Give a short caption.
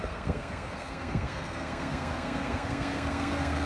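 John Deere tractor engine running as it pulls a large multi-axle silage trailer past at close range, with tyre and trailer noise, getting louder as it approaches.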